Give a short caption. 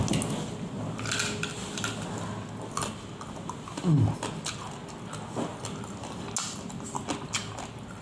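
Close-up eating sounds of a man chewing grilled catfish and rice, with wet lip-smacking and many sharp mouth clicks.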